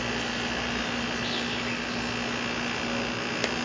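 Insects chirring in a steady high drone over a steady low hum, with faint light ticks of leaves being placed on paper and one sharper click about three and a half seconds in.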